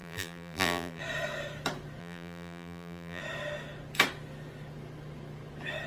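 A man breathing out hard twice, with a few sharp clicks or taps; the loudest click comes about three and a half seconds in. A steady low hum runs underneath. The hard breathing is him coping with the burn of a very hot sauce.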